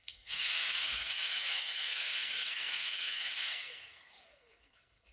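Dyson vacuum cleaner switched on for about three seconds, running with a high-pitched whine over the rush of air, then switched off, its motor whine falling as it spins down.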